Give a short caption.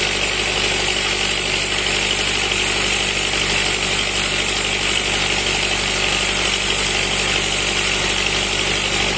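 Tractor-driven sawmill saw cutting through a log.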